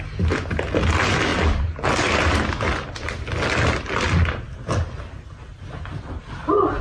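Mattress packaging being handled: crinkling and rustling in uneven bursts, loudest about one to two and a half seconds in, with a few soft thumps.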